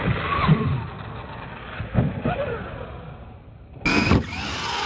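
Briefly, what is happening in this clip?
Radio-controlled monster truck's electric motor and drivetrain whining, rising and falling over and over as the throttle is worked, with a few sharp knocks from the truck landing and tumbling on the ramps.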